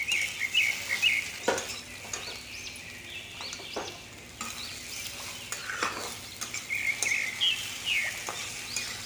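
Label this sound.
frying pan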